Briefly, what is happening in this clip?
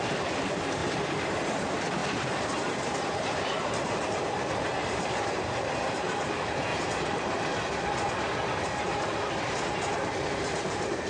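Freight cars rolling past close by, their wheels clattering over the rail joints.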